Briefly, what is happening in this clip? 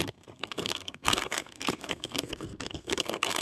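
Close crackling and crinkling rustle.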